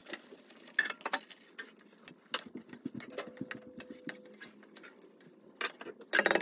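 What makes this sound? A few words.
pan lid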